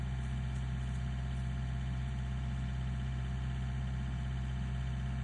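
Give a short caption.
Tractor-loader-backhoe engine idling steadily at an even pitch, with nobody at the controls.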